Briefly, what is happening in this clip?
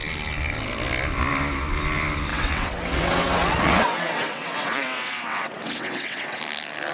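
Motocross dirt bike engines revving up and down.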